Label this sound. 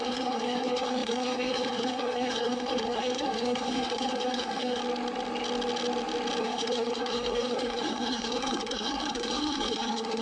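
mechanical hum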